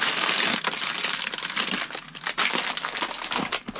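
Plastic salad bag crinkling and rustling as it is handled, with a few sharper crackles and light knocks.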